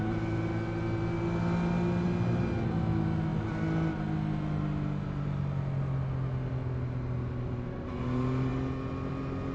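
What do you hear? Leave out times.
2021 Yamaha MT-09's 890 cc CP3 three-cylinder engine on the move, its revs climbing and falling over and over as the bike accelerates and slows.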